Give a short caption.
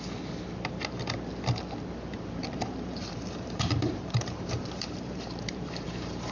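Scattered small clicks and taps of a Panasonic Lumix ZS10 compact camera's plastic back cover being fitted over the body and pressed into place by hand.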